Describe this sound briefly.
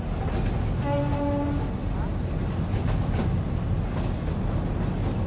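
Gwalior narrow-gauge passenger train running, heard from an open coach doorway: a steady, loud noise of wheels on the track.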